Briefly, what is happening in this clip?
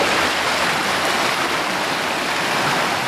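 Swollen river in flood rushing and churning against stone bridge walls: a steady, loud wash of fast, turbulent water.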